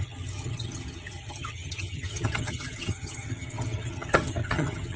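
Steady trickle and splash of water from an aquarium filter, with a low pump hum underneath. A sharp knock comes about four seconds in, followed by a couple of softer bumps.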